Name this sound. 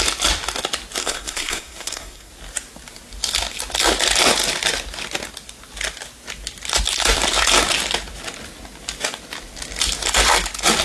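foil wrapper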